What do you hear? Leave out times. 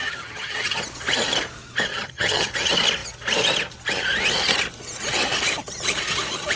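Electric motors and gearboxes of radio-controlled rock crawlers whining in short stop-start bursts, the pitch wavering as they are throttled on and off over rocks.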